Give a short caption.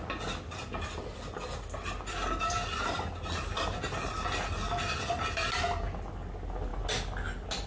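Cornstarch and water being stirred into a slurry in an enamel bowl, the utensil scraping and clinking against the bowl.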